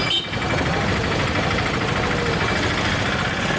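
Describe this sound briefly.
A heavy vehicle's engine running steadily under the noise of a busy street.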